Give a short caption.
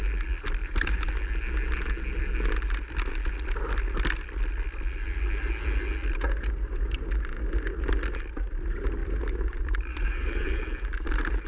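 Mountain bike ridden fast down a forest singletrack: a constant low rumble of wind buffeting and trail vibration, with tyres on dirt and gravel and frequent small clicks and rattles from the bike over bumps.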